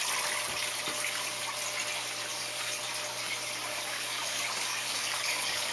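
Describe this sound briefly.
Aquarium water running and splashing in a steady rush, as from the tank's filter return, over a faint low hum.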